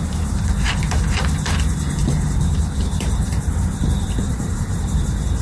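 Low-level room noise: a steady low hum and a thin, steady high tone, with a few faint, scattered clicks.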